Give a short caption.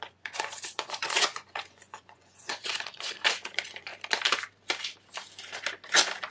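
White paper envelope torn open by hand.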